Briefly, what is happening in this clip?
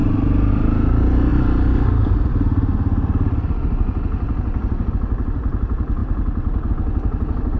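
A 2013 Honda XRE300's single-cylinder four-stroke engine running on the move.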